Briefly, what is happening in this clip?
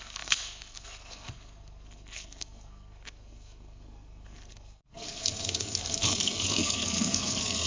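Kitchen tap running hard into a sink, the water splashing as fresh corn cobs are rinsed under the stream.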